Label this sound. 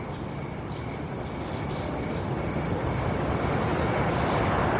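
rushing noise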